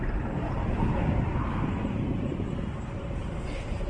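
A steady low rumble of vehicle noise, swelling a little about a second in and easing toward the end.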